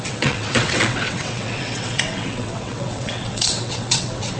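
Kitchen scissors snipping and cracking a crab leg shell: scattered short sharp clicks and crunches, a few louder ones near the end.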